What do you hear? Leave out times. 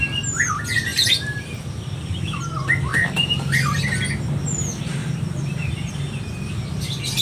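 Small birds chirping repeatedly in short calls over a low steady hum, with a few brief crinkles of a plastic bag as kittens eat off it.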